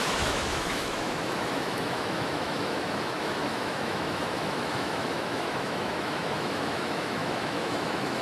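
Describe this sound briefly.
Steady rushing of a fast-running, swollen creek: an even roar of water with no breaks.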